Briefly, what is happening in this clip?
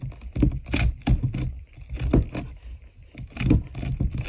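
Plastic 3x3 speedcube being turned rapidly with one hand: quick, irregular runs of clicking and clacking as the layers snap round, with a couple of short pauses.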